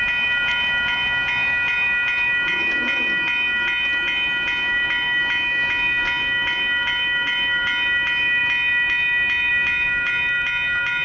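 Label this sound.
crossing bell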